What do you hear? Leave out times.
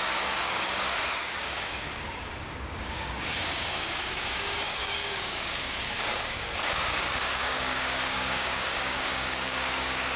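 Corded hammer drill boring into a concrete ceiling, a continuous loud drilling noise.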